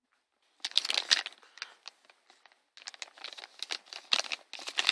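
Clear plastic bag of toy parts on their runners crinkling as it is handled and turned over: a short spell about a second in, then a longer, denser spell from about three seconds on.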